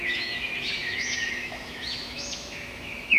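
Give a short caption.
Birds chirping and twittering in clusters of short high notes.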